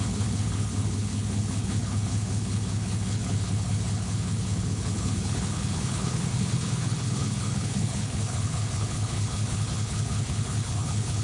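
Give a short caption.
Chevrolet 350 V8 idling through side exhaust pipes with a steady, loud, lumpy beat.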